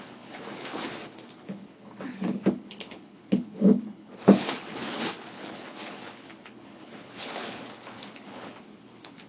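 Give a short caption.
Rustling and handling noise with scattered clicks and knocks.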